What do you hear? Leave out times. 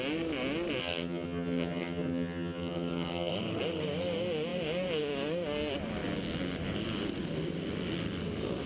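Yamaha YZ250 two-stroke single-cylinder motocross engine at racing speed, heard from the rider's helmet, its pitch rising and falling again and again as the throttle is worked and gears are changed.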